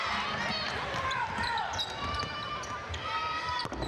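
Gym ambience during a basketball game: voices and other game noise from the court and stands, with one sharp knock just before the end.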